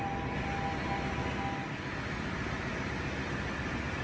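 Loud, steady din of ship's engine-room machinery running. An engine room alarm's steady tone sounds over it for about the first two seconds, then stops.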